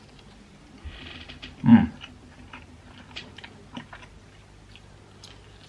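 A person chewing a mouthful of chargrilled chicken fillet: faint, irregular clicks of the mouth. An appreciative 'mm' comes about two seconds in.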